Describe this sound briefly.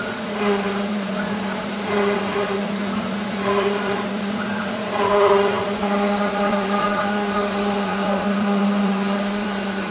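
CNC 3040 router's spindle running steadily while a V-bit engraves plywood in short strokes. Its stepper motors whine at shifting pitches as the head moves between cuts.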